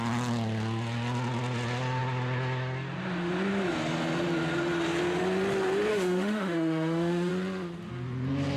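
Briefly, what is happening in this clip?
Rally2 cars' turbocharged 1.6-litre four-cylinder engines at full attack, one after another, revving hard and dropping back through quick gear changes and lifts, with gravel spraying from the tyres.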